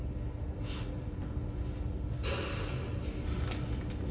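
Hands working on the forming section of a pillow packing machine, with a short click about a second in and a rustling scrape of metal parts or film about two and a half seconds in, over a steady low hum.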